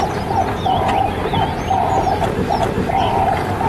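Birds calling: a steady run of short, evenly repeated low calls, with thin chirps and whistles from smaller birds above them.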